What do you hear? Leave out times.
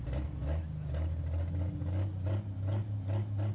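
Modified pulling tractor's engine idling heavily at the starting line.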